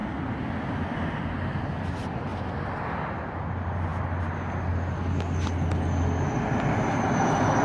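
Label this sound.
traffic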